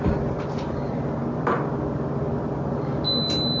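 Pampered Chef Deluxe Multicooker's control panel giving one steady, high-pitched beep lasting just over half a second near the end as its start button is held in to start it. A single faint click comes a little before halfway.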